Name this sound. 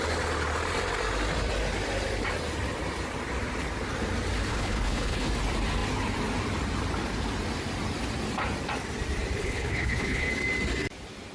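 wind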